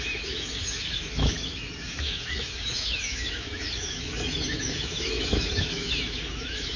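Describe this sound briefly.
Garden birds chirping and calling without a break, many short high chirps overlapping one another.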